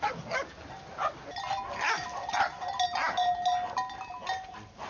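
A flock of Merino sheep moving about, with the clanking of their bells and occasional bleats.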